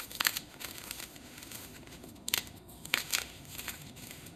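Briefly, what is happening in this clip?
Hands crumbling and squeezing dyed gym chalk and re-formed chalk blocks.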